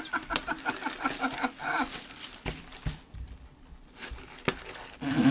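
Plastic shrink wrap crinkling and rustling as a gloved hand pulls it off a sealed box of trading cards. It starts with a quick run of short squeaks and goes on as scattered crackles.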